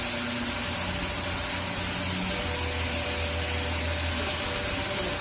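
A steady mechanical hum under a rushing hiss, like ventilation or a machine running, the low hum swelling a little in the middle.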